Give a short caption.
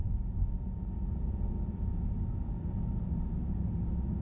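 Car driving on the road: a steady rumble of tyres and road noise with a faint, thin, steady whine.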